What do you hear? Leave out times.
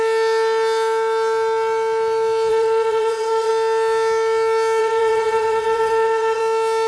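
Sterling M-10 dual-tone (8/16-port) outdoor warning siren sounding its steady alert signal at full speed, holding two tones an octave apart without rising or falling.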